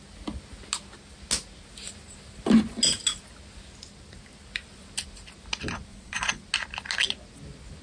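Scattered light clicks and taps from small clear glitter containers being handled over a glass bowl, with the loudest knock about two and a half seconds in and a quick cluster of clicks near the end.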